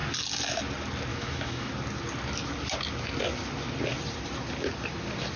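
A crunchy bite into a fried mandu dumpling about half a second in, then close-up chewing with a few sharp crunches, the sharpest about three seconds in.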